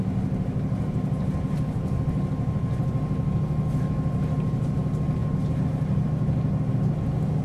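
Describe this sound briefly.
JR Hokkaido KiHa 40 series diesel railcar under way, heard from on board: a steady low drone of its diesel engine and running gear.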